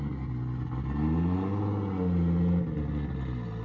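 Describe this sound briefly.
Turbocharged 1.5JZ inline-six in a Nissan S13 240SX drift car, revved again and again.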